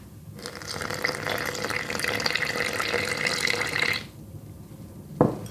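Milk being poured from a glass measuring cup into flour in a glass mixing bowl, a steady trickle lasting about three and a half seconds. A single knock comes about five seconds in.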